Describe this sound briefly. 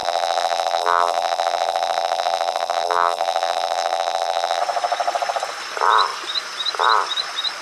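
Frogs calling.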